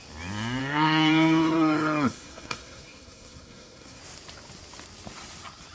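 A heifer mooing once, a long call of about two seconds that rises in pitch at first, then holds steady and cuts off sharply. A single sharp click follows shortly after.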